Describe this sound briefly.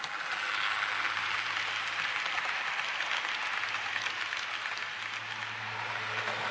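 HO-scale model passenger train rolling past.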